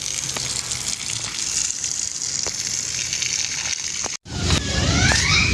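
Water jetting from a garden hose onto plants and wet paving: a steady hissing gush. About two-thirds of the way in the sound cuts off abruptly and is followed by a low rumble with a few high gliding squeaks.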